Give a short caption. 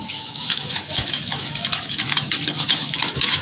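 Wooden ravi (hand churner) twirled in a steel pot of buttermilk, knocking and clicking against the metal in fast, irregular taps over the swish of the liquid as it is churned to a froth.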